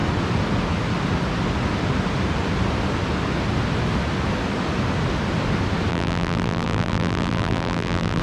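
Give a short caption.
Steady, even rushing noise of water.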